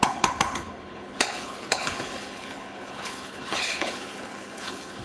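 A spoon stirring a thick rice and tomato mixture in a stainless steel pot, with several sharp knocks of the spoon against the pot, a quick cluster in the first second and two more a little later.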